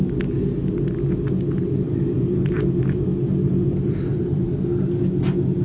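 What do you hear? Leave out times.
Steady low drone and rumble inside a moving cable-car gondola cabin as it travels along the haul rope, with a few faint clicks.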